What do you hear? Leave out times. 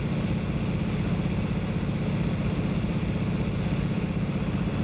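De Havilland Canada Beaver floatplane in cruise flight: its Pratt & Whitney R-985 radial engine and propeller running with a steady drone, with air rushing past.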